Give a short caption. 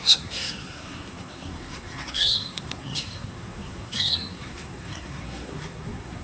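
A flock of cockatoos calling.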